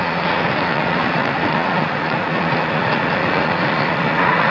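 Steady radio static from the Apollo 11 air-to-ground communications link, with a faint steady tone and a few faint clicks. It grows a little louder near the end.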